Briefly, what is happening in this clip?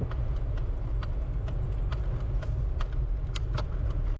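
Steady low rumble of wind and road noise on a moving bicycle.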